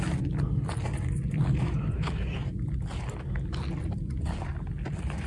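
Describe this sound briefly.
Footsteps crunching on a dry dirt trail at a slow walk, irregular short steps throughout, over a steady low rumble.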